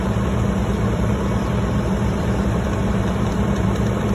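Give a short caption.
Heavy diesel engine of a concrete pump truck running steadily at idle: a constant low drone with a fast, even pulse.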